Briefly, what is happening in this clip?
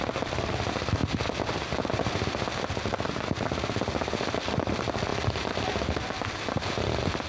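Fireworks going off in heavy rain.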